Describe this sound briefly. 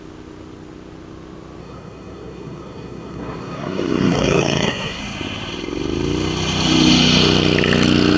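Engine of a Max 6x6 amphibious ATV running and revving as it spins doughnuts on ice. It fades as the machine drives off and grows loud again as it circles back close, with its tires scraping and crunching over the ice.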